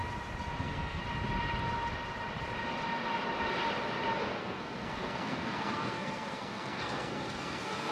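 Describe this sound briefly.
Twin turbofan engines of a Boeing 777 at takeoff thrust during the takeoff roll.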